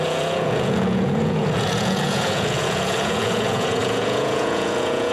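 Several demolition derby cars' engines running and revving together, their pitch rising and falling as the cars push against each other.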